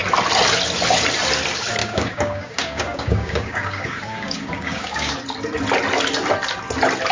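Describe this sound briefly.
Bath water splashing and sloshing in a plastic tub as hands scoop and pour it over a small dog's wet coat, with many small splashes throughout.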